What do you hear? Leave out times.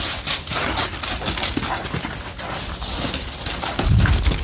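Paws and footsteps crunching on ice-crusted sleet.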